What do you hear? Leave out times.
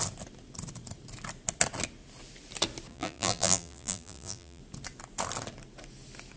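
Tesseract Set neodymium magnetic balls clicking and clacking against each other as layers of a ball sculpture are pried apart with a plastic card.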